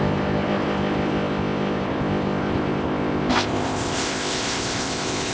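Analog TV static hiss, steady. About two-thirds of the way through there is a short click, and the hiss turns brighter and higher. It cuts off suddenly near the end.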